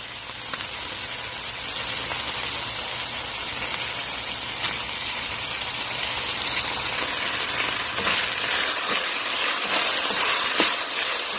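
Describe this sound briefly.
Ground pork, onion, garlic and freshly added diced potato sizzling in oil in a frying pan, stirred with a plastic spatula that scrapes lightly now and then.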